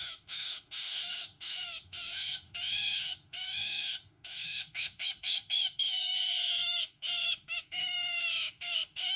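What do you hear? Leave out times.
Asian small-clawed otter squealing over and over: high-pitched calls that rise and fall, one after another with short breaks, sometimes in quick runs. It is the possessive protest of an otter guarding a stuffed toy against a hand reaching to take it.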